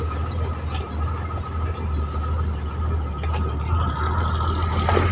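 Engine running steadily, a low hum with a thin, steady high whine over it, with a few faint knocks of spades digging into dry dirt.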